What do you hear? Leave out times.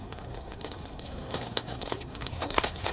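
Thin clear plastic bag crinkling and crackling in irregular bursts as it is held down and slit open with a hobby knife.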